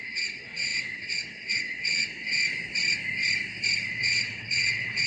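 Cricket chirping in an even rhythm, about two short chirps a second.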